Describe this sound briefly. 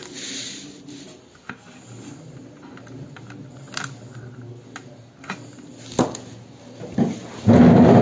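Fingers handling a radio's metal chassis and its wiring, with faint scattered clicks and scraping.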